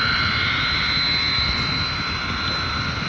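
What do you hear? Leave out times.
HO-scale model train rolling along the track, heard from on board a flatcar: a steady whirring rumble of wheels on rails and motor, with a high steady whine and a few light ticks.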